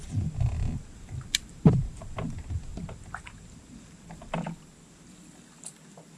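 Low thuds and scattered knocks on a boat's deck as people move and handle gear, the loudest knock about two seconds in, with a few fainter clicks later.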